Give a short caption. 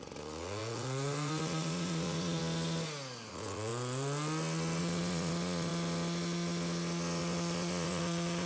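Kawasaki 24 cc two-stroke brush cutter engine on a test run.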